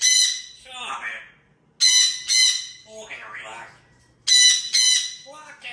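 Parrot squawking and talking. Three times over, a pair of loud, harsh squawks is followed by a lower, word-like call of "squawk".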